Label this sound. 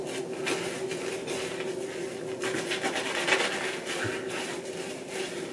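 shaving brush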